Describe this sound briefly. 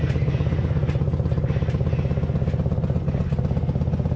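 Dnepr motorcycle's flat-twin engine idling steadily, warming up after being brought back to life from more than a year of standing.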